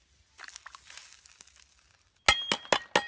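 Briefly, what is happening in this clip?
Cleaver blade chopping red chilies on a wooden chopping board: single sharp knocks at irregular intervals, a few ringing briefly like metal.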